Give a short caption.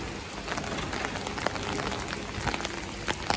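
Rain falling on wet pavement: a steady hiss with scattered sharper taps and splashes.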